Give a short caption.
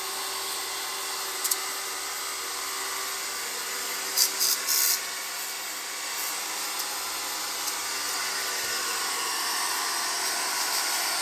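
Pressure washer running with a steady hum, its water jet hissing against a wooden and wire-mesh quail brooder cage.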